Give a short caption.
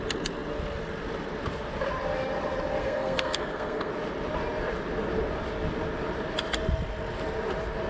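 Bicycle in motion: steady tyre and wind rumble with a faint steady hum. A few sharp clicks and rattles come from bumps in the road.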